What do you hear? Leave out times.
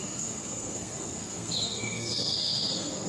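A steady, high-pitched insect drone with a few short bird chirps.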